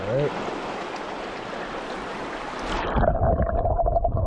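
Rushing water of a mountain trout stream. About three seconds in the sound turns muffled and low, with a deep rumble and burble, as the microphone goes under the water's surface.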